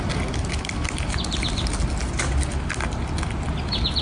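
Chipmunk gnawing and handling a peanut in the shell: scattered small clicks and crackles, with a quick run of ticks a little over a second in and another at the end.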